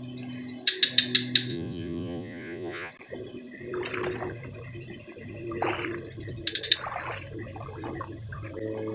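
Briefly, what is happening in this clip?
Wading splashes through shallow swamp water over a steady high-pitched insect drone.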